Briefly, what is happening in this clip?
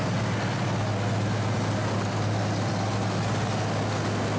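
Antique tractor engine idling steadily, with no revving or changes in pace.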